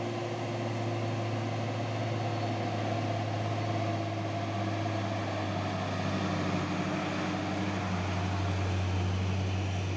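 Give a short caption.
Diesel engines of heavy road vehicles.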